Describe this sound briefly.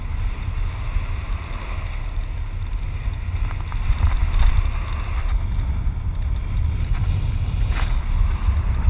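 Harpoon fishing boat at dead idle on open sea.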